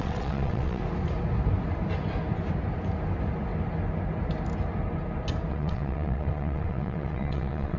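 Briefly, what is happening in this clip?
Union Pacific diesel locomotives running light, without cars.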